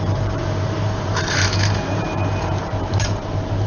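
A few faint, brief rustles and ticks from fingers placing chocolate chips onto cream-covered sponge cake, over a steady low hum.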